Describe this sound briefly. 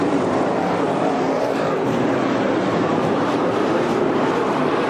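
A field of dirt-track modified race cars running at speed around the oval, their V8 engines making a loud, steady, continuous drone.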